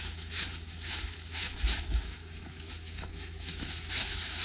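Footsteps crunching through dry fallen leaves at a steady walk, about two steps a second.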